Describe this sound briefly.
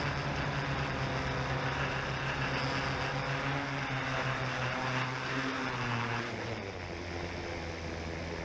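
Yuneec Typhoon G drone's motors and propellers humming steadily.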